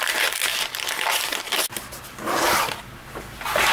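Crinkling and rustling of paper and plastic craft supplies being handled while setting up for die cutting: quick dense crackling for about two seconds that stops abruptly, then softer, sparser rustles.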